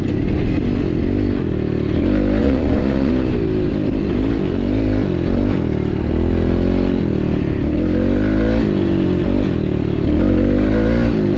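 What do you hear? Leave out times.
Dirt bike engine running while being ridden, its pitch rising and falling again and again as the throttle opens and closes through the gears.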